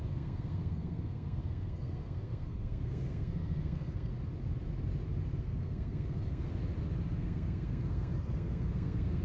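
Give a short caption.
Slow, dense road traffic of motorcycles and container trucks.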